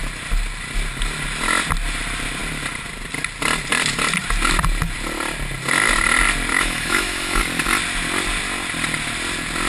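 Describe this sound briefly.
Dirt bike engine revving up and falling back again and again as the bike is ridden hard along a rough trail, heard from a helmet-mounted camera, with the clatter and knocks of the bike over bumps and a deep rumble on the microphone.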